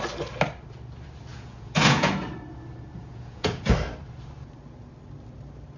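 A metal muffin tin being loaded into a kitchen range oven. There is a short scraping clatter about one and a half seconds in, then the oven door shuts with two knocks a little later.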